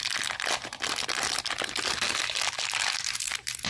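Small wrapper of an advent-calendar toy crinkling and crackling as fingers pull at it to tear it open, a dense run of crackles with one sharper snap near the end.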